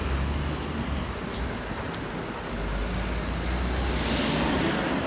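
City road traffic: a steady low rumble of car and bus engines and tyres on the road, swelling slightly near the end as a vehicle passes.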